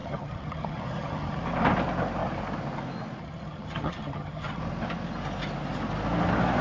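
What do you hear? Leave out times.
JCB backhoe loader's diesel engine working under load.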